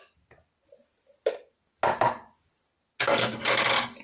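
Hard plastic knocks as the blade insert is pulled from a mini food processor's plastic bowl, two in quick succession about two seconds in, then about a second of rattling clatter as the bowl of chopped onions is handled and tipped.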